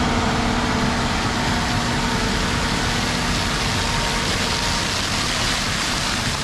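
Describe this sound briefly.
John Deere tractor pulling a liquid manure tanker, its engine running steadily.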